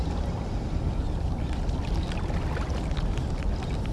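Steady low rumble of wind and water lapping along a rocky shoreline, with faint scattered ticks from a baitcasting reel being cranked in.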